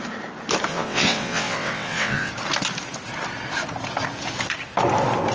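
Scuffing footsteps and sharp knocks on concrete as people clamber through a narrow passage. About five seconds in, a louder steady rubbing noise starts as the camera brushes against the concrete and a jacket.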